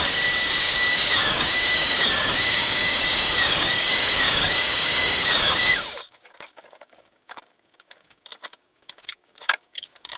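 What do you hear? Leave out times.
Craftsman benchtop drill press running with a steady high whine as holes are bored into a wooden board. The whine dips briefly in pitch again and again.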